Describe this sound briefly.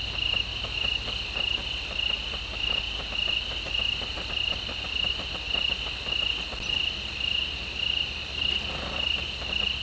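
Night chorus of crickets.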